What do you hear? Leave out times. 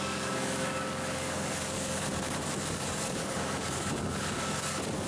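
Yamaha ME420STI diesel engine of a Hardy 24 fishing boat running steadily at cruising speed, a low hum under the rush of water along the hull and wake.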